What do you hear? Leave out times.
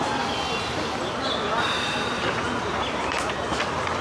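Outdoor background of indistinct voices.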